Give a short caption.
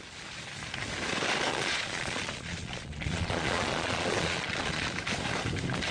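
Skis sliding and scraping over snow with wind rushing over the microphone during a downhill run.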